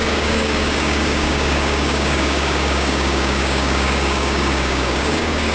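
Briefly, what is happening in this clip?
Cat 420F backhoe loader's four-cylinder diesel engine running steadily under load while it pushes snow with a front pusher blade.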